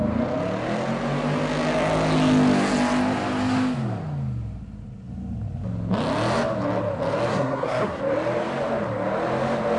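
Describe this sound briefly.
Chevy pickup's ZZ572 big-block V8 revving and accelerating hard, in several short clips cut together, its pitch rising and falling.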